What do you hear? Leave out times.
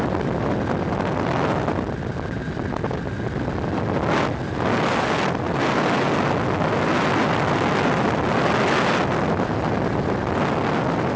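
Wind rushing over the microphone aboard a Pegasus Quik flexwing microlight in flight.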